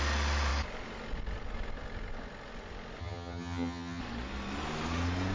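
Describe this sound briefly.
Piaggio Porter kei truck's 1.3-litre engine running and revving as the truck pulls away.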